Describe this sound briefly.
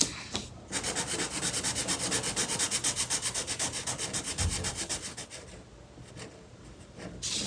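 Marker coloring on paper.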